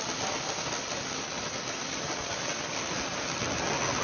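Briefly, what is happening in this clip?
Megmeet PM400F automatic MIG welder's arc burning along a seam, giving a steady hissing, crackling noise, with faint steady tones underneath.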